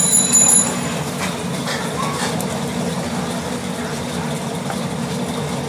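Steady low mechanical rumble in the background. A louder, high-pitched pulsing whine stops about a second in.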